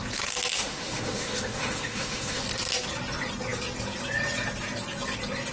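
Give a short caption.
Water trickling in an aquarium.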